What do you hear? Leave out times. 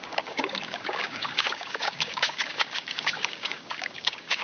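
Water sloshing and splashing in a plastic gold pan as a sluice mat is rinsed and scrubbed out in a tub of muddy water, in many short, irregular splashes.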